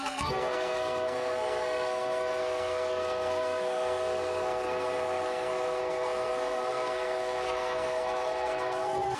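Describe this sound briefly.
K5LA five-chime train horn blowing a long, steady multi-note chord.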